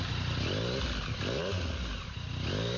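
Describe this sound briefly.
2017 Yamaha MT-09's three-cylinder engine, breathing through an aftermarket Lextek exhaust, idling and being revved.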